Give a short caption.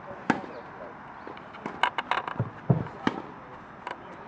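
Tennis rally: sharp pops of racket strings striking the ball.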